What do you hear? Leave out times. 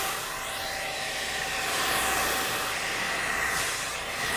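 Handheld hair dryer running on its cool setting: a rush of air with a steady motor whine, swelling and fading in loudness as it is moved about the beard.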